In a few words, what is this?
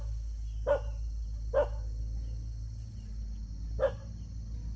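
dog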